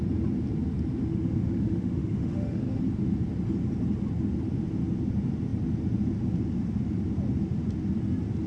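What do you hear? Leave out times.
Airliner cabin noise during the landing rollout: a steady low rumble of the engines and the wheels on the runway, easing slightly as the plane slows.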